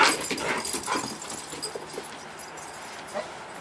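A dog whimpering in a few short cries during the first second or so, then quieting, with one brief sound near the end.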